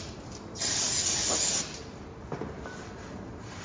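Aerosol brake cleaner sprayed into a brake drum in two hissing bursts: a short one cutting off right at the start, then a second of about a second's length.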